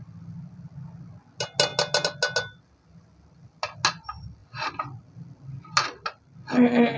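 Steel ladle clinking against an aluminium cooking pot: a quick run of about six ringing taps about one and a half seconds in, then a few scattered knocks. A short vocal sound near the end.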